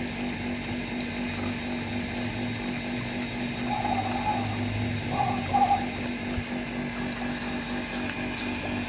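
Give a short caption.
Water running from a garden hose into a muddy puddle, over a steady mechanical hum.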